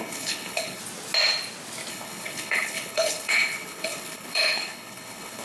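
Metal teaspoon stirring and scraping through thick chia pudding in a stemmed wine glass, with several sharp clinks of spoon against glass that ring briefly, the loudest about one, three and four seconds in.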